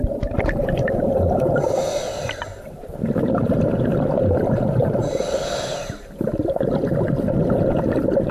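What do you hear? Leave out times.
Scuba diver breathing through a regulator underwater: a short hissing inhale.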